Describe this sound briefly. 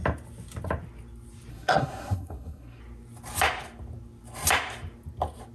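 Kitchen knife slicing peeled potatoes into rounds on a wooden cutting board.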